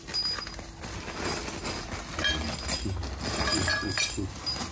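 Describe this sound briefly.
Metal bolts clinking against each other and the concrete floor as they are handled and laid out, with a plastic hardware bag rustling. There are several sharp clinks.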